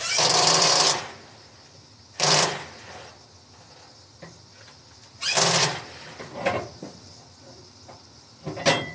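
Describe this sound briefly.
Flatbed trailer strap winches being tightened with a steel winch bar.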